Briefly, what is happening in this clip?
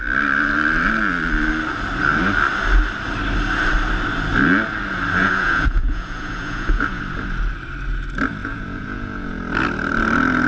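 Motocross bike engine heard up close from a helmet camera, revving up and backing off again and again as the rider accelerates and shuts the throttle through the track.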